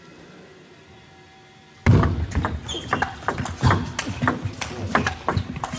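Table tennis rally starting suddenly about one and a half seconds in: rapid sharp clicks of the celluloid ball off the bats and table, with squeaks of players' shoes on the court floor. Nearly silent before it.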